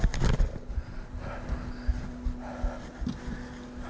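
A chest-mounted camera jostled by a player running on artificial turf: irregular low thumps of footsteps and body movement on the microphone, with a few sharper knocks in the first half second. A steady low hum runs underneath.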